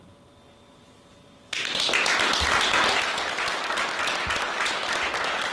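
Audience applauding, starting suddenly about one and a half seconds in after a short quiet, as a panel speaker finishes his remarks.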